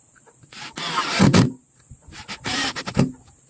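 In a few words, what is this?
cordless drill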